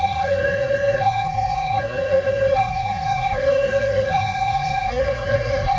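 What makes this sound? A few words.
level crossing alarm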